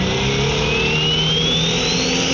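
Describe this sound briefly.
Pro Stock pulling tractor's turbocharged diesel engine running at full power on a pull.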